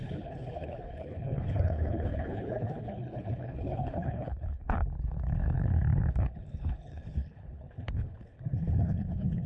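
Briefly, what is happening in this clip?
Underwater sound of scuba divers breathing through regulators.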